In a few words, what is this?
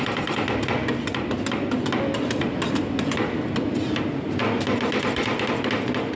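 spatulas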